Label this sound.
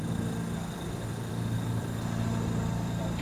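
railcar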